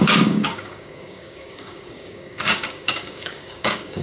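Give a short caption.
Hand screwdriver clicking and scraping against screws and the stereo's sheet-metal chassis as the power-supply circuit board is unscrewed.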